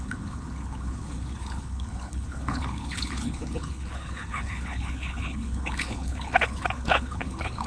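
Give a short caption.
A Dutch shepherd snapping its muzzle at swimming-pool water, making small splashes.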